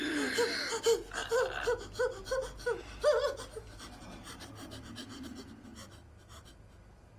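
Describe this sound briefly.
A woman panting and gasping in pain.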